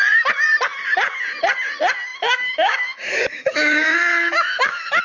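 Hearty laughter: a string of short, rising 'ha' bursts, about two to three a second, with a drawn-out high squeal of laughter about three and a half seconds in.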